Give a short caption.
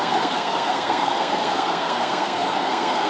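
Powerful turbulent whitewater rushing, a steady unbroken noise with no let-up.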